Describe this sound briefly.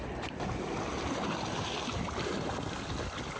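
Wind buffeting the microphone over seawater washing and lapping against a rock ledge.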